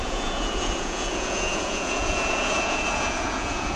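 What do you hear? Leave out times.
Boeing KC-135R Stratotanker passing close on final approach, its four CFM56 (F108) turbofans giving a rushing jet roar with a high whine that slowly falls in pitch as it goes by.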